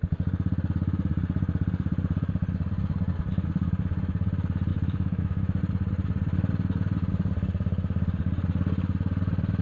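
Motorcycle engine running steadily, cutting in suddenly just after the start.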